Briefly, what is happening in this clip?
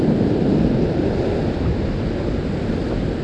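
Rough surf washing against a rock shelf, with wind buffeting the microphone.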